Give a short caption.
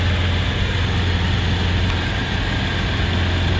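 Piston engine and propeller of a Cub bush plane running steadily in cruise flight, heard from inside the cabin.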